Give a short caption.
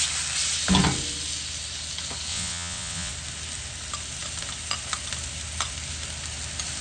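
Sliced beef and onions sizzling in a stainless steel skillet while metal tongs toss them, clicking and scraping against the pan. The sizzle swells louder several times as the meat is turned.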